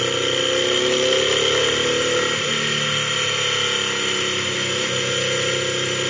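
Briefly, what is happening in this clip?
Motorcycle engine running under way, its pitch falling and rising with throttle and gear changes.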